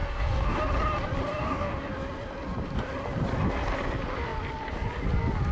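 Trek Powerfly 5 electric mountain bike being ridden on a dirt trail: the mid-drive motor whines, its pitch drifting up and down with the pedalling, over heavy wind noise on the chest-mounted camera's microphone.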